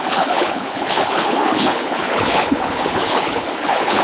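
Bamboo polo fish traps repeatedly plunged into shallow water: a quick series of splashes, about one or two a second, over a continuous sloshing of churned water.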